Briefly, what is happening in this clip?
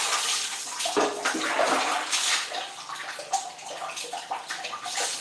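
Water pouring and splashing during a bucket bath, scooped from a plastic bucket with a dipper, with sharp splashes now and then.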